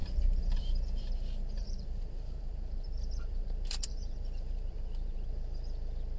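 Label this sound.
car engine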